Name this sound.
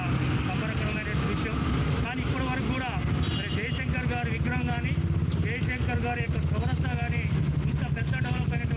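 vehicle engine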